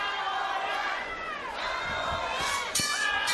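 Arena crowd shouting and cheering. About three seconds in, a boxing ring bell rings out with steady ringing tones, ending the round.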